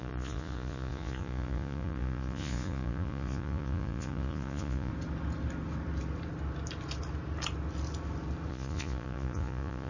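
Wet squishing of fingers mixing rice and meat curry on a steel plate and pulling meat off the bone, with scattered small clicks and wet smacks, over a steady low rumble in the train cabin.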